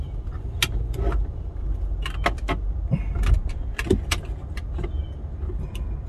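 Irregular small clicks and rattles of plastic wiring-harness connectors and loose wires being handled while they are plugged into a car radio, over a low steady rumble.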